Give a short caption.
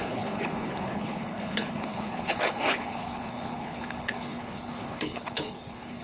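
Click-type torque wrench ratcheting as it is swung back and forth to tighten a camshaft sprocket bolt.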